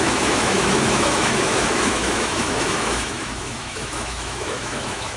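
BlueROV2 Heavy thrusters churning water, a steady rushing wash that fades away over the last few seconds.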